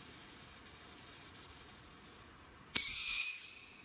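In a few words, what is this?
firework rocket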